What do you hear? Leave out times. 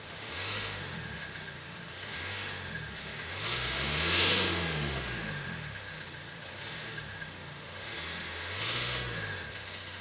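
Nissan Micra's 1.5-litre four-cylinder diesel engine, just started, idling with a diesel clatter and revved up and back down several times.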